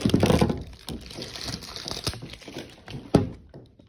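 Rustling and crinkling of toy packaging and wrapping paper being handled, with one sharp knock a little past three seconds in.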